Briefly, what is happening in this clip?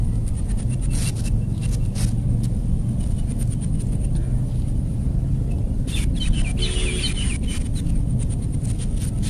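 Rural outdoor ambience.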